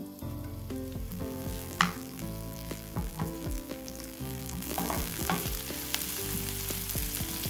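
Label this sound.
frying pan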